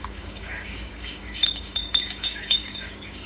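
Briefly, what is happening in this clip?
Scattered light clinks and ticks of a paintbrush against a glass jar of wash water, several with the same short ringing note, over a faint steady hum.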